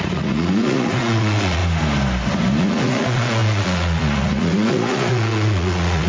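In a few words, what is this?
car exhaust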